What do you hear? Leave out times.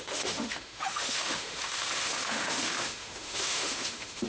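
Footsteps crunching through dry leaves, twigs and brush.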